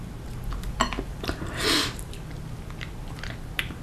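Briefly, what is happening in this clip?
Eating Dungeness crab: soft chewing, with scattered small crackles and clicks of crab shell being broken and meat picked from it by hand. A few louder cracks stand out.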